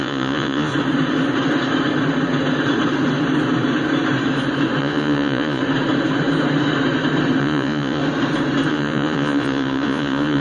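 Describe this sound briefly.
Freight cars rolling past.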